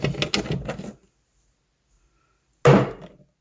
Sound effects > Objects / House appliances
OBJHsehld-Samsung Galaxy Smartphone, CU Paint Can, Lift, Set Down Nicholas Judy TDC
A paint can lifted and setted down.